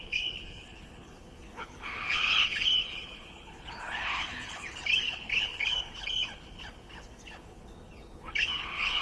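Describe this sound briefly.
Small birds chirping and trilling in repeated short phrases.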